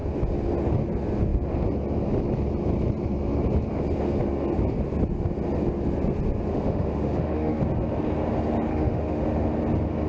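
Mercury outboard motor pushing an aluminum boat along at speed, a steady engine note under heavy wind buffeting on the microphone and water rushing along the hull.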